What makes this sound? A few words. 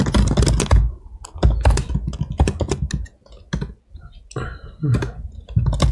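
keyboard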